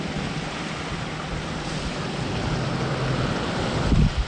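Strong wind blowing across the microphone: a steady rushing noise, with a brief louder low rumble from a gust near the end.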